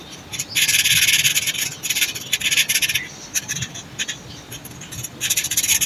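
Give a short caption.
Felt-tip marker scratching on paper in bursts of rapid back-and-forth colouring strokes.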